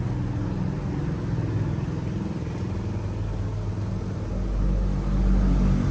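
A motor engine running with a steady low rumble, growing louder about four seconds in.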